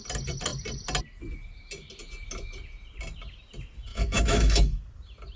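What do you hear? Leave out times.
Hand tools being handled on a length of 1-inch angle iron as it is measured and marked: a tape measure and square clicking, knocking and rubbing in scattered strokes.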